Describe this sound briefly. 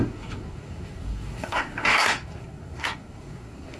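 Hand work on aluminium gantry parts and a steel bar clamp: a string of irregular sharp metal clanks, clicks and knocks, about a dozen in all.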